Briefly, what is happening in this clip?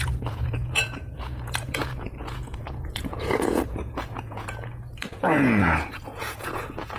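Close-up eating sounds of crispy fried pork being chewed and crunched, with small clicks and clinks of cutlery against dishes.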